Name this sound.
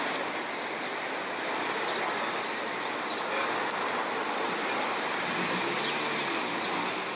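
noise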